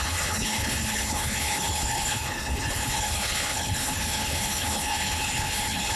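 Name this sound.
power tool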